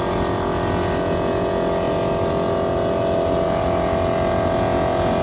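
Homemade forced-air furnace burner running: a steady rumble from the flame with a steady mechanical hum over it from the air compressor blowing air into the burner.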